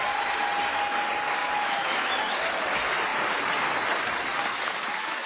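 Theatre audience applauding steadily, with a thin wavering held tone running through the clapping.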